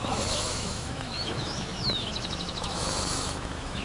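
Birds calling: a rising and falling whistled note about two seconds in, followed by a quick run of short chirps, over steady background noise with two brief bursts of hiss.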